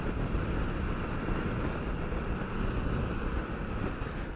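Steady riding noise of a motorcycle cruising on a highway: engine running under a constant rush of wind and road noise.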